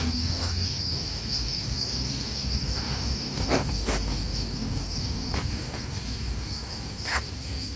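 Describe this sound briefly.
Insects trilling steadily in a high, rapidly pulsing band, under a low rumble.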